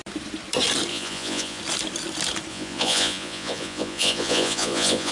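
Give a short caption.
Metal spatula scraping and clacking against a wok as raw crab pieces in chili paste are stirred and tossed, the hard crab shells knocking together, in irregular strokes with a light sizzle.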